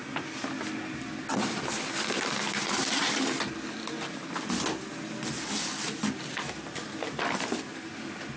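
Thin plastic shopping bag crinkling and rustling in irregular bursts as it is handled and opened. It starts about a second in, is densest for a second or so soon after, then comes in scattered crinkles.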